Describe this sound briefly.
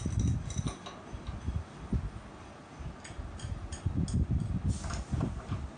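Irregular clicks, taps and low knocks from hands working on the plastic casing and pipe connections of a Mitsubishi Electric split air conditioner's wall-mounted indoor unit during installation.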